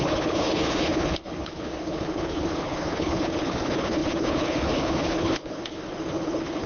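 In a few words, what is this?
machine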